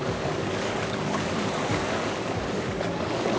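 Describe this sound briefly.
Outboard boat engines running through choppy inlet water, with the wash of waves and spray and wind on the microphone.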